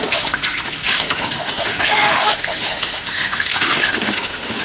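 Running and splashing water, with many small crackles and splashes, that stops abruptly about four and a half seconds in.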